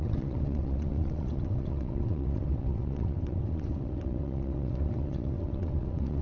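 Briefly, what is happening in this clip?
Steady engine and road rumble heard from inside a tractor-trailer truck's cab while driving, with a faint steady drone running underneath.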